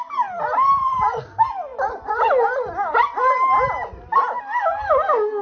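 Dogs howling and whining with excitement, several wavering cries overlapping and rising and falling in pitch, broken by short pauses.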